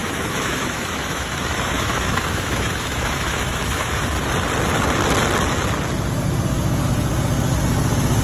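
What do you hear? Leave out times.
Open-cockpit biplane in flight: the radial engine and propeller drone under a heavy rush of wind buffeting the microphone.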